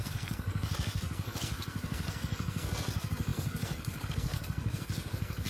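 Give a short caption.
Agricultural spraying robot's small engine running steadily with a rapid low pulsing, under the hiss of its spray mist as it drives along the orchard rows.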